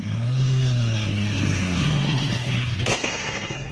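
Composition taken from a sky shot firework burning on the ground with a strong hiss, then a single sharp bang about three seconds in. A motorcycle engine runs close by, its pitch rising and falling.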